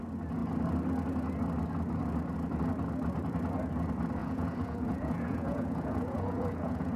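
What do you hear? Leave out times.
Mud racing truck's engine running loudly at a steady pitch.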